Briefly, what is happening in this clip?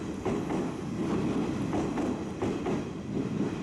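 Hanshin 1000 series electric train running in close past the platform.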